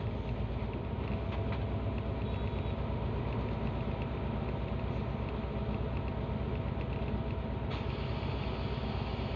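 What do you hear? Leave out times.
Diesel locomotive engine running steadily as the train moves along the track.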